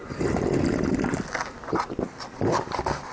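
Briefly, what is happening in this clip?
Close-up eating sounds.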